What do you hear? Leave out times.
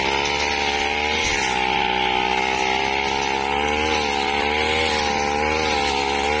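Backpack brush cutter's petrol engine running at working speed, its pitch repeatedly rising and dipping as the cutting head slashes through dry grass and weeds, with a rasping hiss from the cut stems.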